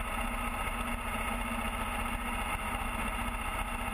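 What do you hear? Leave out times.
Motorcycle engine running steadily at riding speed, mixed with wind and road noise on the bike-mounted camera.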